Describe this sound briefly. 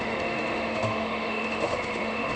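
Moulinex electric hand mixer running steadily.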